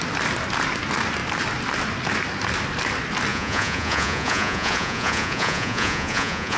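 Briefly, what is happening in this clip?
Concert-hall audience applauding an ovation.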